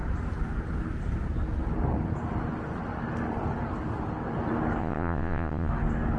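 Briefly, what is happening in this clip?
Outdoor city ambience: a steady low rumble of distant motor traffic.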